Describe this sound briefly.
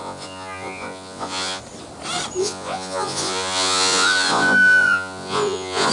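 Cordless drill driving screws into a wooden frame joint.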